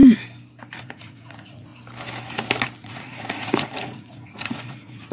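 Packaging being crinkled and rustled by hand in scattered bursts over a few seconds, after a brief loud vocal sound near the start.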